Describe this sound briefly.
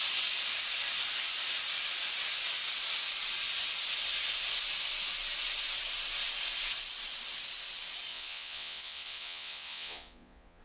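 Pressure cooker full of vegetables letting off steam under pressure, its whistle.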